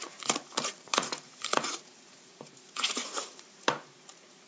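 Thick apple pancake batter being stirred with a wooden spoon in a stainless steel bowl: a run of quick stirring strokes, a pause about two seconds in, then a few more strokes.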